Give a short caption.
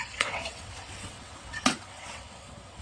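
Metal spatula scraping and knocking against a kadhai while stirring thick moong dal halwa: a few scattered sharp clicks.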